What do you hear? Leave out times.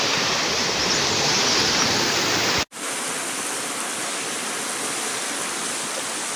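Steady rushing of a fast-flowing river.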